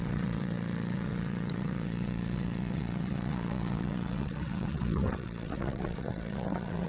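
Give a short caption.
Piaggio MP3 three-wheeled scooter's engine humming steadily on the move, with wind buffeting the microphone in gusts.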